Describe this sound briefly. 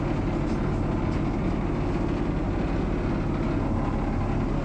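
The inboard engine of a 1970s canal cruiser running steadily under way, heard from inside the cabin, with a loose floorboard rattling over the drone.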